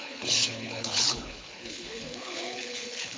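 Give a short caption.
Bamboo shoot strips sizzling in a wok as a metal spatula stirs and scrapes them around the pan.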